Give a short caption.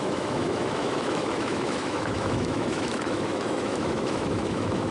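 A vehicle driving over a rough gravel dirt road: steady engine and road noise, with small rattles and wind on the microphone.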